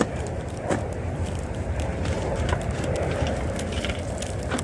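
A scorched metal can full of homemade lump charcoal being handled and tipped over: scattered clinks and knocks of the tin and charcoal pieces, with a rustle of charcoal shifting about three to four seconds in, over a steady low rumble.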